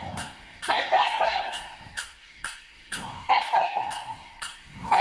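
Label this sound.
toy dog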